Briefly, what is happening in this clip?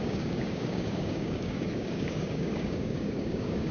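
Fast, turbulent river water rushing past in a steady, unbroken wash.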